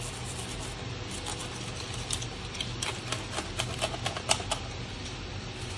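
Knife cutting along a large tuna's back, with irregular light clicks and ticks as the blade works along the fin line, over a steady low hum.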